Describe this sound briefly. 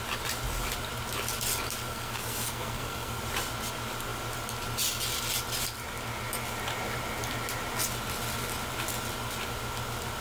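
Close-up eating sounds: chewing and squishing of zucchini noodles and flatbread, with short clicks of a plastic fork and crinkling of the aluminium foil wrapper, over a steady mechanical hum.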